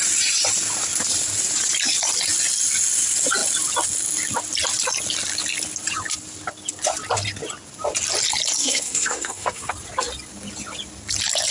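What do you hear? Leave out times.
Metal spatula stirring and scraping a frying fish-head and lentil mixture in a metal pan, with repeated scrapes and knocks against the pan and a light sizzle.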